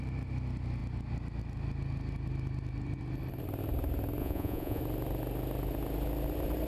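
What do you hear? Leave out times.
Motorcycle engine heard from the rider's own bike while riding, its pitch rising and falling as it revs through the gears, under steady wind and road noise.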